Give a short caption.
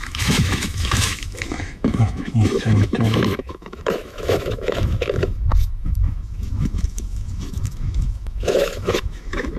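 A small plastic box with a green clip-on lid being handled by hand: crinkling and rustling of plastic and its contents, with frequent sharp clicks and knocks as the lid and box are worked.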